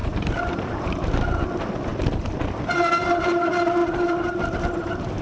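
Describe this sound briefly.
Mountain bike moving at speed, heard from a camera on the rider: wind rumbling over the microphone, with a steady, high buzz from the bike that cuts out and comes back several times.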